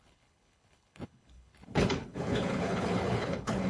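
HP OfficeJet Pro all-in-one printer starting a copy. After a faint knock, its scanner mechanism whirs steadily for about two seconds as the scan head moves under the glass.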